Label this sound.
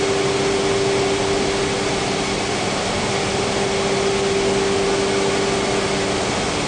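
CNC router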